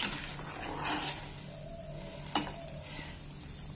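A steel spoon stirring a simmering, bubbling curry in a pan, scraping and knocking against the pan, with one sharp clink about two and a half seconds in.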